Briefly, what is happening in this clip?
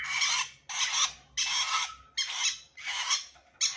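Pet lovebirds calling, a long run of short, harsh, high-pitched chirps in quick succession with brief gaps between them.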